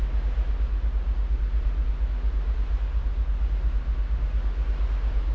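Steady noise of the cruise ship Koningsdam under way, heard from its aft balcony: a deep, fluttering rumble of wind on the microphone under an even hiss from the ship's wake and machinery.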